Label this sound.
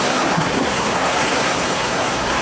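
noise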